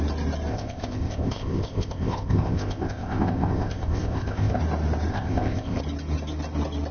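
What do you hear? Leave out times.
Komatsu PC450LC hydraulic excavator's diesel engine running steadily as the machine travels on its steel tracks.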